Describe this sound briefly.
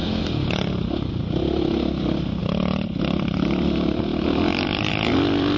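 Dirt bike engine revving up and falling back over and over as it works through the gears on a motocross track, heard from a helmet-mounted camera.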